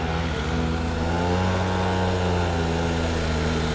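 Small mini moto (pocket-bike) engine running under throttle, its note climbing a little in pitch early on and then holding steady as the bike accelerates up a slight rise.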